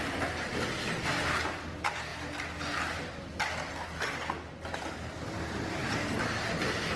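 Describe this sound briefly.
Tamiya Mini 4WD car with a Mach-Dash PRO motor running on a plastic track: a steady buzzing whine of the motor and gears with the rollers rubbing along the track walls. Sharp clacks come about half a dozen times as it strikes the track.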